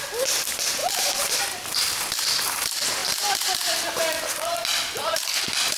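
Airsoft pistols firing: a string of sharp, irregular pops and cracks.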